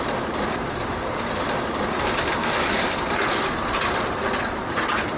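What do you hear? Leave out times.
Steady rain falling outside a window, with drops pattering and ticking on a concrete ledge.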